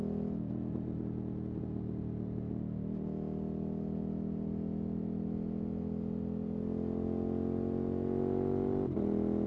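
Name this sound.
motorcycle engine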